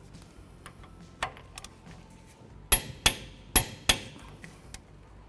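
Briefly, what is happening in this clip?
Click-type torque wrench giving sharp metallic clicks as it breaks over at its set torque of 91 foot-pounds on the 17 mm mounting bolts. The bolts are being re-checked and are already at torque.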